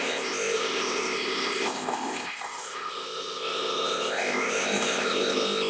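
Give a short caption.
Hyper Tough 25cc two-stroke string trimmer running at high speed while cutting grass, its pitch wavering constantly with the throttle and load.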